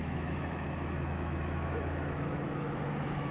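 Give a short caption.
Shantui SD16 crawler bulldozer's diesel engine working under load as the blade pushes a large uprooted tree, its engine note rising and falling a few times.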